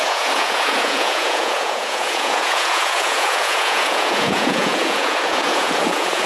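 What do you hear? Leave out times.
Small sea waves lapping and washing close by, a steady rush of water with some wind.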